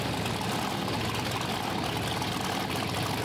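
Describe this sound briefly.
Supercharged V8 of a custom C3 Corvette with a big blower through the hood, running loud and steady at idle as the car creeps along.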